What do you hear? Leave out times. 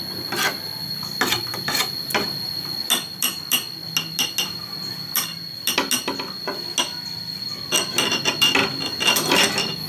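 Metal hand tools working the valve-cover bolts of a Honda Revo Absolute engine, and the cover being pulled off: sharp metallic clicks and clinks in quick runs of several at a time.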